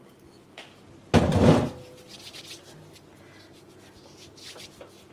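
A brief, loud scraping rub of about half a second comes about a second in, followed by faint knocks and handling noises in a kitchen.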